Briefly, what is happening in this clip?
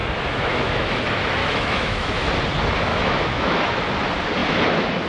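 Formation of nine Canadair CT-114 Tutor single-turbojet trainers flying overhead: a steady jet rush.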